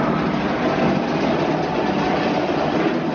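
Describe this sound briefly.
Bolliger & Mabillard inverted coaster train running on its steel track, mixed with the chatter of people.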